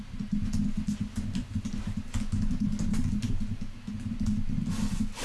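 Typing on a computer keyboard: a run of irregular key clicks over a low steady hum.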